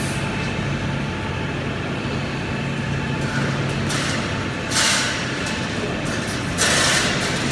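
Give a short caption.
Steady low machine hum of a factory floor, broken by several short hisses of compressed air from pneumatic machinery.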